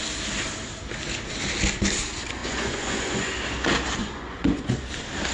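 Cardboard box and packing being handled and pulled apart: a low rustle with a few sharp knocks and taps, the loudest about one and a half seconds in and again near the end.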